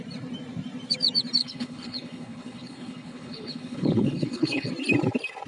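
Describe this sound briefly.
Babblers chattering in bouts of rapid, harsh calls over a steady low hum.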